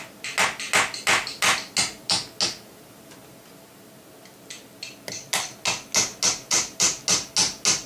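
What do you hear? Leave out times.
A hammer tapping a brass pin punch, driving the trigger-unit retaining pins into a Weihrauch HW80 air rifle's action.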